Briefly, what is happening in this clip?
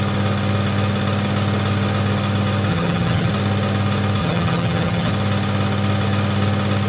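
Super 8 film projector running, its motor and film mechanism giving a steady mechanical hum.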